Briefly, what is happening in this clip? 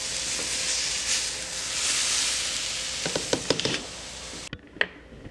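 Sautéed onions, bell peppers and trumpet mushrooms sizzling as they are scraped out of a hot cast iron skillet into a pot, with two quick runs of a spoon clacking against the pan.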